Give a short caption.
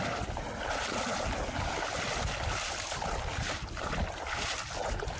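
Irregular splashing and sloshing of feet wading through shallow seawater, with wind buffeting the microphone.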